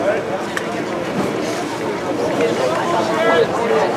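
People talking, several voices overlapping in a general chatter.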